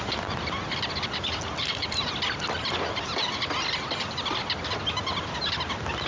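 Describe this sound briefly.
A flock of sociable weavers chattering, with many short overlapping chirps running on continuously.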